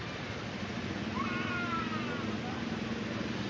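A child crying: one long wail that rises and then falls, starting about a second in, over steady street traffic noise.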